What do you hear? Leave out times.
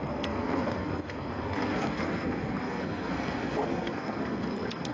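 Steady wind noise on the microphone, rising and falling as the camera moves about.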